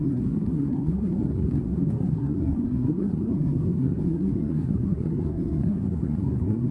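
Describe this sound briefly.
Boeing 737-800's CFM56-7B jet engines at takeoff thrust, heard from inside the cabin as a steady low rumble with rushing air, through lift-off and the initial climb.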